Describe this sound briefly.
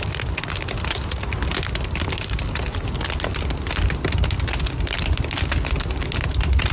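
Bonfire of old barn boards burning, the wood crackling and popping rapidly and without letup over a low rumble.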